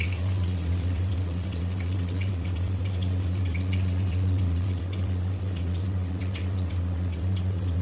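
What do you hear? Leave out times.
Hot oil sizzling and crackling in a kadai as chopped green chilli is added to frying cumin seeds.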